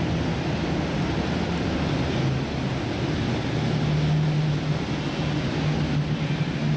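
Steady rushing background noise with a faint low hum that comes and goes.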